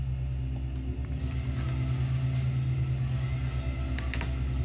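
Steady low hum from a high-power car-amplifier dyno test bench, with a couple of sharp clicks near the end.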